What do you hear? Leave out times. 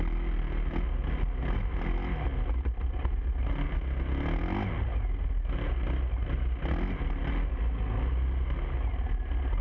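Dirt bike engine revving up and down over and over as it is ridden along a rough dirt trail.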